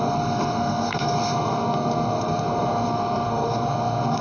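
A light double click of metal multimeter test-lead tips touching a scope probe's ground clip about a second in, over a faint steady electrical whine. No continuity beep sounds: the ground wire reads open.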